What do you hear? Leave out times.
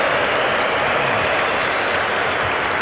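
An audience applauding steadily.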